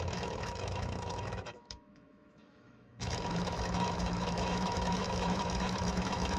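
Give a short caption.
An O scale model steam locomotive running in place on test rollers: its motor and gears give a steady mechanical whir with a fast chatter and a high whine as the driving wheels spin on the rollers.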